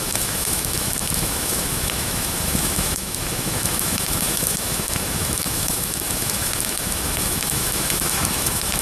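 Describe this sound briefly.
Campfire of split wood logs burning, crackling with irregular sharp pops, a few louder than the rest.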